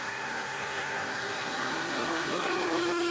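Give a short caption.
Yamaha snowmobile engine running as the sled approaches, getting louder.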